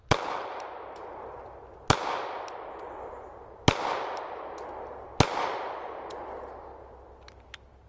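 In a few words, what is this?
pistol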